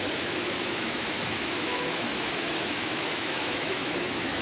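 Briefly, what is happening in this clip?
Small waterfall pouring down a rock wall into a pool: a steady, even rush of falling water.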